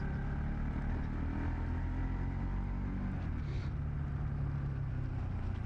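Motorcycle or scooter engine running steadily while riding, its pitch shifting a little, over a dense low rumble.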